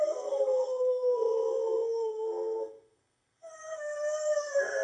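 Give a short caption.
A labradoodle howling over and over, about eight long wavering howls that each slide down in pitch, with short breaks between. This is the lonely howling of a dog left home alone.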